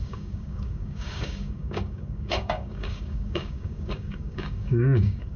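Chewing a piece of blanched flathead stomach, a firm, crunchy food: a run of irregular, crisp crunches, with a short hum about four and a half seconds in.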